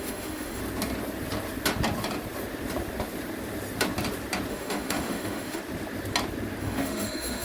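Onion-tomato masala frying and sizzling in an aluminium kadai while a wooden spatula stirs and scrapes it, with several sharp knocks of the spatula against the pan over a steady low rumble.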